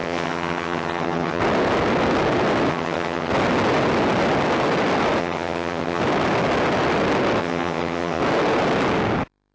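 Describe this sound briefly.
Loud, steady rush of wind over the microphone in the slipstream at the open door of a small propeller jump plane, mixed with the plane's engine and propeller noise.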